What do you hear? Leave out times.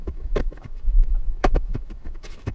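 Plastic glovebox and dash trim of a Toyota Prado being handled and fitted back into place: a few sharp plastic clicks and knocks over dull handling thumps.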